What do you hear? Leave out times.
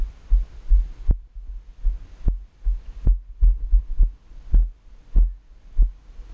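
Low thumps in a steady, rough rhythm from a helmet-mounted GoPro HERO 3 in its housing being jolted with each stride of a ridden horse.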